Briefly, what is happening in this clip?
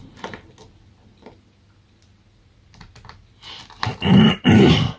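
Scattered clicks and light metallic clatter of small repair tools and phone parts being handled on a workbench.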